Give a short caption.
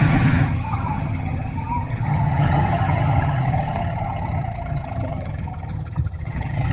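Diesel tractor engine running under heavy load, revving up and easing off several times as it strains to haul a sand-laden trailer through soft sand.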